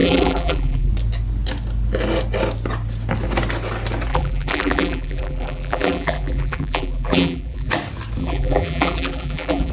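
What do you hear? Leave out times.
Packing tape being slit and torn off a cardboard shipping box, with the cardboard crackling and snapping as the flaps are pulled open.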